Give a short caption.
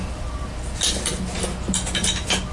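Small hand sculpting tools clicking and clinking as they are picked up and set down on a desk: a handful of sharp taps.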